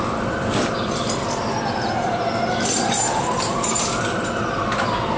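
A siren wailing, its pitch slowly rising and falling every few seconds, with a few sharp clicks.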